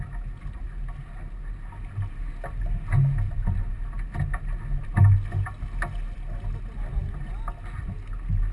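A sailboat under way: water rushing along the hull and wind buffeting the deck-mounted camera's microphone as a low rumble, with scattered knocks and clicks from the crew handling lines and deck gear. The loudest knock comes about four and a half seconds in.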